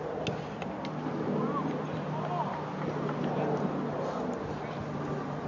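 Open-air football pitch sound: faint, distant shouts and calls from players over a steady low hum. A single sharp knock about half a second in fits the corner kick being struck.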